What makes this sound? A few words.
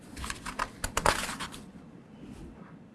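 handling noise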